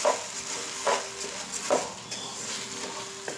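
A wooden spatula stirring and scraping rice around a nonstick pan, knocking against the pan about once a second, over a sizzle of the soaked rice frying in ghee while its moisture cooks off.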